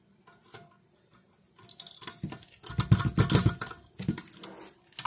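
Metal mounting-bracket parts and small hardware rattling and clattering as they are handled, starting about one and a half seconds in, with a loud run of knocks and rubbing in the middle and a few more clanks near the end.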